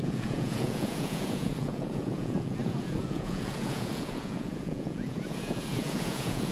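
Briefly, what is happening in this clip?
Small waves breaking and washing up along a sandy Baltic Sea shore.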